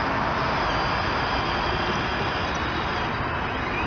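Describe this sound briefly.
Road traffic passing close by: steady tyre and engine noise from a van going past.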